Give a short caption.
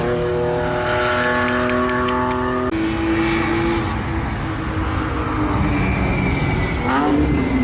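Race car engine on track, the note climbing steadily under hard acceleration.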